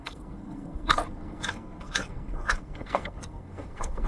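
A person chewing a mouthful of crunchy salad close to the microphone: crisp crunches about twice a second.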